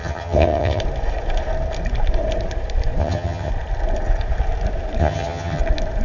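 Underwater sound on a reef, heard through a submerged camera: a low rumble of moving water with many scattered crackling clicks and a faint steady hum, and one louder clunk about half a second in.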